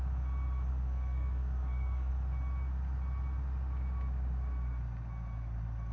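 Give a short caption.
Wheel loader's diesel engine running under load, with its backup alarm beeping at an even pace throughout.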